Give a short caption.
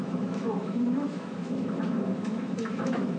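Footage from a runner's camera played back over loudspeakers in a room.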